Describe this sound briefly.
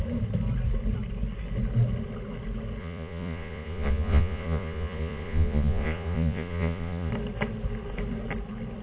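Strong wind buffeting the microphone of a camera mounted on a Flying Eleven dinghy sailing hard, with water rushing along the hull.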